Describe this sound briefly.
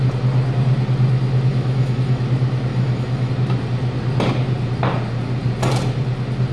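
A steady low machine hum, with a few sharp taps late on.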